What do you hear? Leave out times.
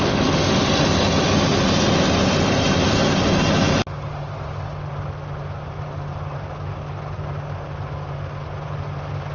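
A Massey Ferguson combine harvester threshing barley up close, its engine and threshing gear running with a loud, dense rush.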